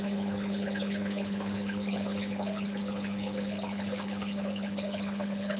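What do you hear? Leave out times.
NYOS protein skimmer running in an aquarium sump: a steady electric pump hum under water trickling and splashing.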